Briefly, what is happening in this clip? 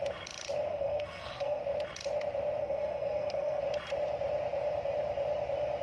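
Huina RC toy excavator's small electric motors and gearboxes whining, stopping and starting again and again as the arm and bucket are worked, with a few short rattling bursts.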